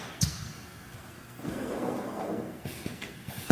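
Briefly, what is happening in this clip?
Automatic carousel screen-printing press cycling.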